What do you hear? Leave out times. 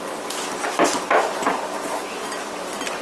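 A hand mixing dry flour in a ceramic bowl: faint soft rubbing and rustling.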